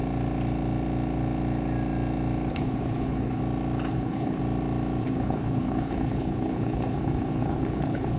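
Wood lathe running steadily with a spinning burl-and-resin bowl blank, its motor giving an even hum with a faint pulse about three times a second. A few faint ticks come from the cutting.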